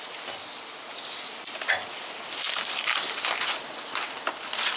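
A few short, light clicks and knocks spread over several seconds, from tools and parts being handled and set down, with a faint high chirp about a second in.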